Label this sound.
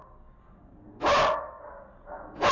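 dog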